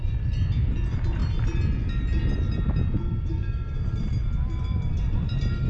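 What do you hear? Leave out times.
Riding noise from a mountain bike descending a rough gravel trail, heard on a helmet camera: a steady rumble with overlapping high ringing tones that come and go.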